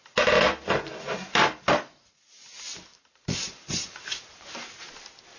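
A glass cutting board set down on a hard tabletop: a clattering knock with a short rattle, then two sharp knocks about a second later. Lighter taps follow as paper cards are laid on the glass.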